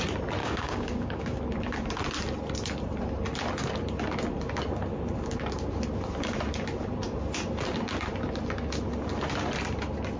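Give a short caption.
Clear plastic vacuum storage bag being handled, the plastic crinkling, with irregular clicks as its zip seal is worked along by hand.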